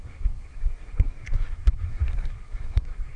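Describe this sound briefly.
Wind buffeting the microphone of a rider's helmet camera as a horse moves at pace along a dirt track, with the irregular thuds and knocks of its hoofbeats and the rider's movement.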